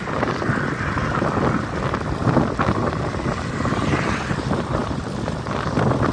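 Wind rushing over the microphone of a handlebar-mounted camera on a moving bicycle, with road rumble from the tyres on asphalt. A car passes in the opposite lane about three and a half to four and a half seconds in.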